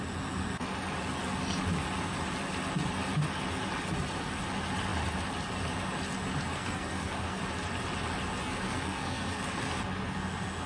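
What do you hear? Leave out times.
Induction cooker humming steadily under a frying pan of beef simmering in broth.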